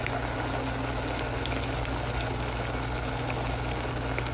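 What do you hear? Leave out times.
A pot of instant noodles boiling on a stove, giving a steady bubbling hiss with a few faint ticks, over a low steady hum.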